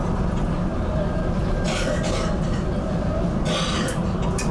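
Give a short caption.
HTM GTL8 articulated tram running, heard from inside the car: a steady low rumble of wheels on rail and traction drive.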